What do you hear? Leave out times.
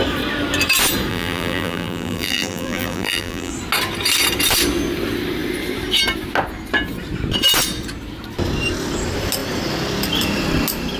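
Irregular sharp metallic clinks and knocks of steel leaf-spring leaves, clamps and hand tools being handled during refitting of a truck's leaf-spring pack.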